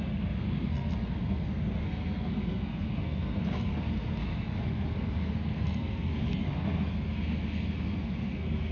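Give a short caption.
Steady low rumble of a Shinkansen bullet train running at speed, heard inside the passenger cabin.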